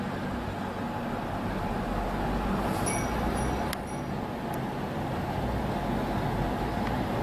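Steady low rumble and hiss of background noise, with a faint click about three and a half seconds in.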